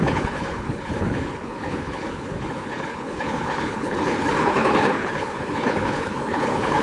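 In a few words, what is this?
diesel train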